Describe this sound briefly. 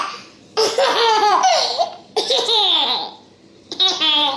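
A baby laughing in several bursts with short pauses between.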